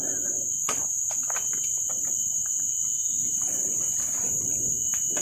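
A steady high-pitched insect drone, with a few faint clicks and rustles beneath it.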